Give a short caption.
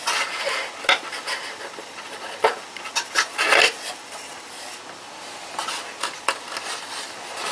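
Scattered clicks, taps and rubbing from hands and small hand tools working in a balsa model airplane wing frame.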